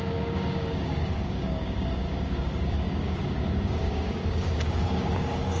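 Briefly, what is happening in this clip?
Inside the cabin of an Irisbus Cityclass CNG city bus under way: steady low drone of the compressed-natural-gas engine and driveline.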